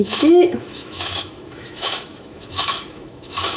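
Hand-twisted Tupperware Handy Spiralizer with its spaghetti cone cutting a carrot into strands: about five short scraping strokes, one every three-quarters of a second, one per twist. The carrot is worn down to its end, where the cutting gets harder.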